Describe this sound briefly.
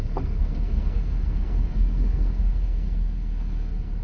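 Car cabin rumble from driving slowly over a rough dirt road: a steady, deep low-end drone that swells slightly mid-way.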